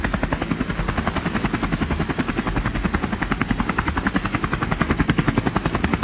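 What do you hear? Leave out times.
Helicopter in flight, heard from inside the cabin: the steady, rapid beat of the main rotor over the drone of the engine.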